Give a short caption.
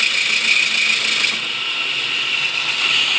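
Live-steam 16mm-scale Baldwin 8-12D Mogul chassis running fast on the bench under steam from a stationary boiler: a rapid, continuous exhaust hiss and clatter of the rods and valve gear.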